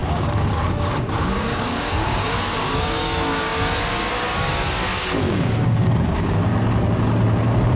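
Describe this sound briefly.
A naturally aspirated small-block V8 drag-racing pickup revving hard. The engine pitch climbs several times.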